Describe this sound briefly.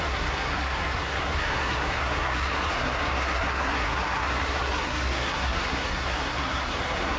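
Diesel trains idling and moving slowly at a station: a steady low engine rumble, with a few faint, brief high squeals from time to time.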